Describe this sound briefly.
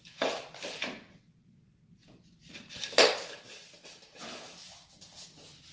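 Paper rustling and scraping in irregular bursts as a dog noses, chews and pushes a roll of brown builder's paper across a paper-covered floor.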